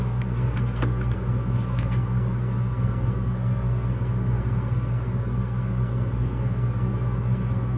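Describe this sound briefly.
A steady low electrical or mechanical hum with a faint higher steady tone, like a room appliance or fan running.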